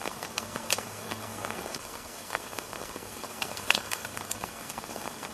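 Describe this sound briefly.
Steady rain falling on a tent roof.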